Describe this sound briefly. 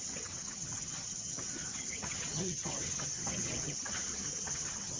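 A steady, high-pitched chorus of summer insects droning without a break.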